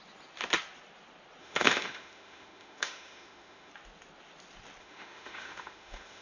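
Dry dead branches snapping: three sharp cracks in the first three seconds, the middle one the loudest and made of several quick breaks, then lighter crackling of twigs near the end.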